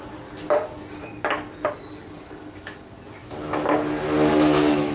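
Wooden blocks knocking against each other and the workbench as they are handled and set down: a sharp knock about a second in, two more close together around a second and a half to two seconds in, and another about four seconds in. This is followed by a brief scrape of wood sliding on wood.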